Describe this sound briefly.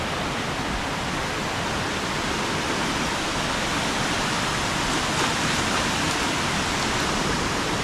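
Waterfall rushing steadily as water pours down a rock slide into a pool.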